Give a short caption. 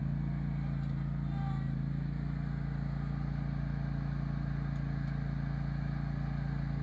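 Zero-turn riding mower's 24.5 hp 708cc V-twin engine running steadily.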